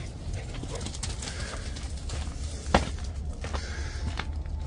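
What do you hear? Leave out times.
Footsteps on grass and gravel over a steady low rumble.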